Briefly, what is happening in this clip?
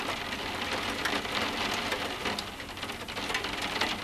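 Steady rain tapping on window glass: an even hiss of many small drop ticks that holds throughout without a break.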